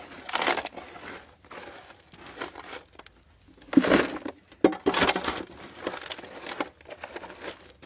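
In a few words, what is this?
digging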